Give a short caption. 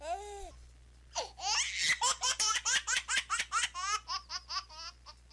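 A baby laughing: quick runs of rapid laugh pulses, broken by short pauses, several fits in a row.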